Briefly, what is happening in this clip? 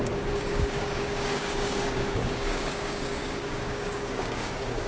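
A steady machine hum with even background noise and a few faint clicks.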